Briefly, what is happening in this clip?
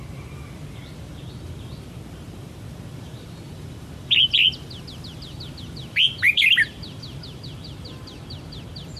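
Red-whiskered bulbul flock-calling.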